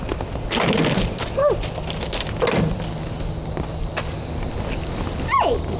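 Plastic yard cart rattling and bumping over concrete as it is pulled, with two loud clatters about a second and two and a half seconds in. Two short falling vocal cries, one near the start and one near the end.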